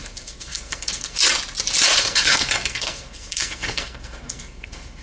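Foil trading-card pack wrapper being torn open and crinkled by hand, in several crackling bursts, loudest about one and a half seconds in.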